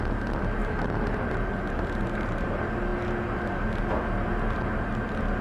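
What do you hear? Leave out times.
Steady running noise of a gondola cable car cabin riding its cable, heard from inside the cabin: a low rumble with a faint steady high whine over it.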